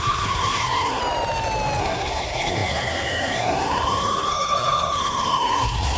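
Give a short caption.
Emergency alert warning siren wailing.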